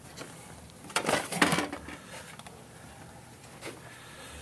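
Handling of a Gaggia Titanium super-automatic espresso machine as its side service door is swung open: a short run of clicks and knocks about a second in, then a single faint click near the end.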